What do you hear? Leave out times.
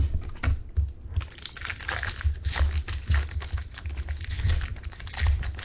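Foil trading-card pack wrapper and plastic card sleeves crinkling and tearing in the hands as a pack is opened and cards are handled, in irregular bursts with small clicks.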